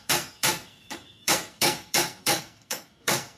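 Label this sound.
hammering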